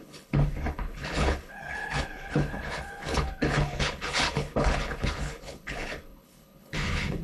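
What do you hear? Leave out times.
Hands kneading chapati dough in a plastic basin: a run of irregular thumps and knocks as the dough is pressed, slapped and turned against the basin.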